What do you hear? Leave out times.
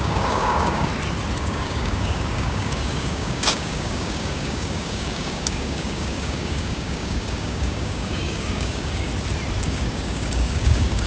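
Outdoor ambience on a walk.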